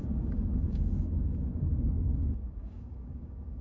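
Car road and engine noise heard from inside the cabin: a steady low rumble that drops noticeably about two and a half seconds in.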